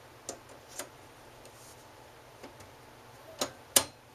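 Sharp clicks and taps of a screw being driven to fasten a PCI Express expansion card's metal bracket to a desktop computer case: a few light clicks, then two louder ones near the end, the last the loudest.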